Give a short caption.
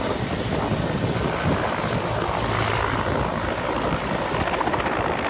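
Mil Mi-17-family helicopter taking off: loud, steady rotor and turbine noise as it lifts off and climbs away, stirring up heavy dust.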